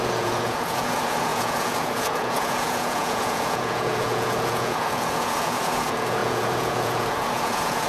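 CatGenie self-washing litter box running its cleaning cycle. Its motor hums steadily while the scoop arm turns through the bowl of washable plastic granules.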